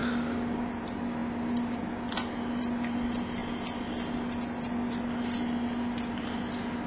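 Small screws being fitted and tightened with a hand screwdriver into a hard drive in its external enclosure, giving about a dozen faint, irregular clicks and ticks over a steady low hum.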